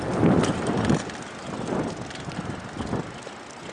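Footsteps walking on a concrete sidewalk, soft thumps about every half second, with wind noise on the microphone and street noise behind.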